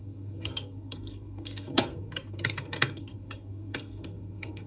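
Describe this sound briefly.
Metal teaspoon clinking against the sides of a small ceramic mug while stirring yeast into warm water.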